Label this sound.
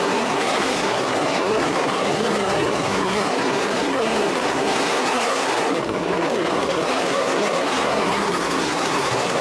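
wind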